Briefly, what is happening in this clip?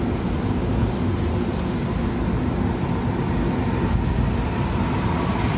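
Steady road and engine noise inside a Toyota car's cabin while driving on a wet road.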